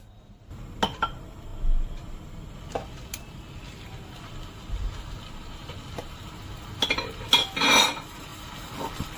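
Metal tongs and a spoon clinking and scraping against a nonstick frying pan as marinated chicken legs are laid into hot oil. The oil sizzles steadily from about half a second in, and the loudest clatter comes near the end.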